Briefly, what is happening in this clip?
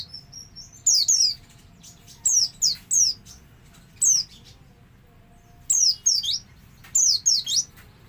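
White-eye (pleci) giving its double call.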